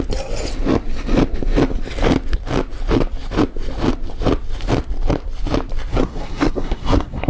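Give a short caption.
Close-miked crunching and chewing of frozen slushy ice, a rapid, steady run of crunches from bites of the icy slush.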